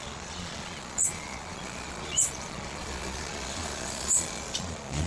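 Outdoor street ambience: a steady low rumble of distant traffic, with three or four short, very high chirps a second or two apart.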